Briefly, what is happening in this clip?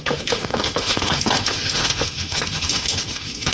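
Woven bamboo fish basket being tipped and shaken over a plastic basin, small freshly caught fish sliding and dropping out into it.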